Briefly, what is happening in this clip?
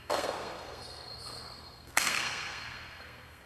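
Jai alai rally.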